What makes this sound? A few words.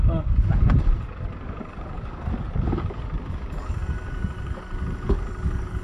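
voices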